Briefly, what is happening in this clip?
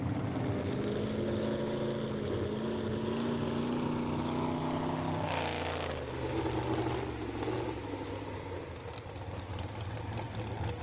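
Big pickup-truck pulling engines running and revving, steady for long stretches.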